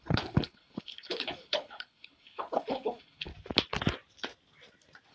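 A flock of chickens, black Australorp hens among them, clucking in short irregular bursts while feeding. Several sharp knocks come through, the loudest about half a second in and about three and a half seconds in.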